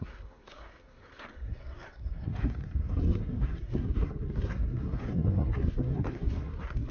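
Footsteps of a person walking on pavement, with voices of people around. A low rumbling noise sets in about one and a half seconds in and stays the loudest sound.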